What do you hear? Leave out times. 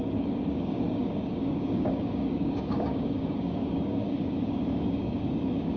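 Excavator's diesel engine running steadily close by while it holds a Bailey bridge deck raised.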